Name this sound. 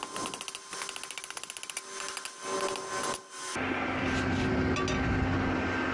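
hammer on anvil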